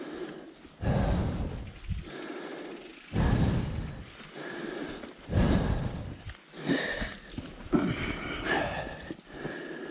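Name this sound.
breathing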